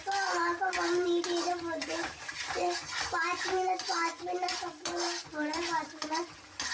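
Steel slotted spatula stirring thick gravy in a steel kadhai, scraping and clinking against the pan again and again, with a squeaky pitched scrape now and then.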